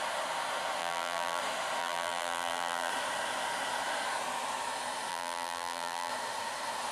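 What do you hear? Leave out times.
Handheld hair dryer running steadily, with a slight change in its sound a couple of times.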